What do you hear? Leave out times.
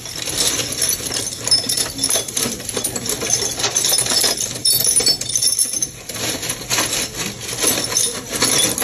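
Broken ceramic tile pieces clinking and rattling against each other as a gloved hand rakes and sorts through them in a tub: a dense, uneven run of small clatters with a few short pauses.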